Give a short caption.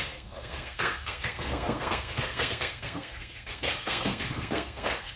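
A puppy scuffling and playing with frisbees on a floor mat: irregular taps, knocks and scrapes of paws and plastic frisbees.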